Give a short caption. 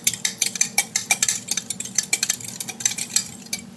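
Metal spoon beating eggs in a glass Pyrex measuring cup.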